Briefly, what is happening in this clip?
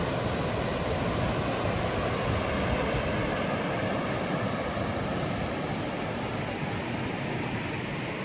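A mountain stream flowing and gurgling steadily, with the drone of an aircraft passing overhead mixed in.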